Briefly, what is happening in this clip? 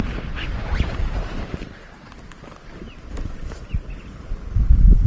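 Wind buffeting the microphone in a low, gusting rumble, with a few light rustles and steps on dry reeds and sand.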